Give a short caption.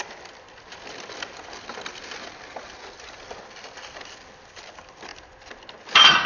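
Crumpled paper rustling and crackling as it is shifted, in many small irregular clicks.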